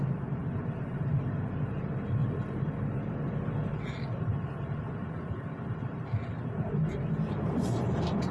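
Steady low road rumble inside a moving car, getting a little louder near the end.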